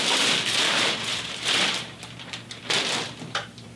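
Clear plastic wrap rustling and crinkling as it is pulled off a metal computer case panel, with sharper crackles about one and a half seconds in and again near the end.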